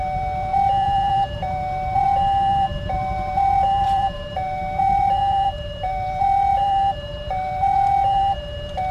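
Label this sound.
crossing siren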